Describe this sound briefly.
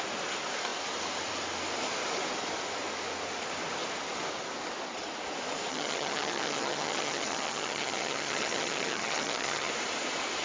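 Small sea waves breaking and washing over shoreline rocks and sand: a steady rush of surf.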